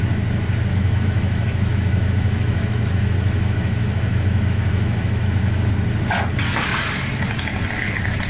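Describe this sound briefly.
1968 Scharpf Elektronica 2920 washing machine running with a steady low hum.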